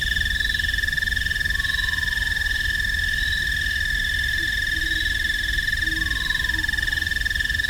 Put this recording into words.
great horned owls and screech owls are featured calling as I circle my tracks in a field, pre-dawn.